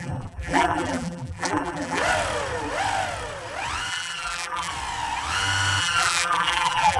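Electric skateboard's brushless drive motors whining as they are throttled from the remote, spinning the wheels freely in the air. The pitch rises and falls in several short pulses, then holds higher for two longer runs and winds down near the end.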